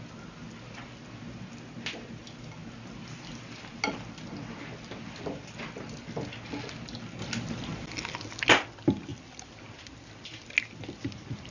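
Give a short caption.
Kitchen handling sounds: scattered clinks, taps and knocks of utensils against dishes and pans.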